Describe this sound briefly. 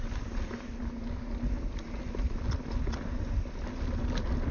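Mountain bike running fast down a dirt trail: steady rumble of tyres over the ground with frequent clicks and rattles from the bike over rough terrain, and wind buffeting the microphone throughout.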